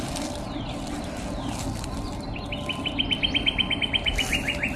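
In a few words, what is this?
bird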